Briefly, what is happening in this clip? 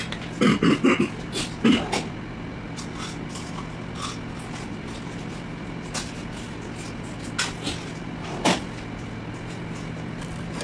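Scattered clicks and knocks of hands handling parts and tools at a workbench, in short clusters with gaps between, over a faint steady hum.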